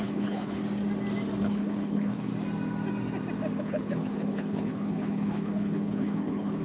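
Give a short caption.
Steady low hum of a small canal boat's motor running at an even pace, with voices faint in the background.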